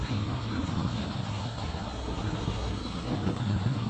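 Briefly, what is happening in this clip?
Wheeled excavator's diesel engine running under digging load, with hydraulics working the boom and bucket.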